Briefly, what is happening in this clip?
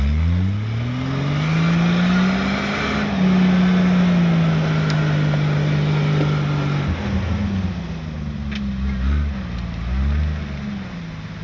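A car engine revving up and down under load.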